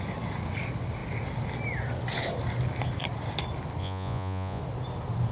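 Handling noise while a bird snare is set in undergrowth: a few sharp clicks and a brief rustle from the rod and machete, over faint short bird chirps and a steady low hum.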